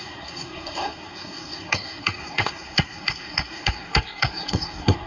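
A blade chopping on wood: about a dozen sharp strikes, roughly three a second, starting about two seconds in.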